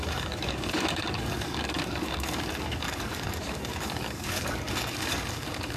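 Loaded wire shopping cart rolling over a store floor, with a brief sharp rattling clatter about half a second in, over the steady background noise of a large store.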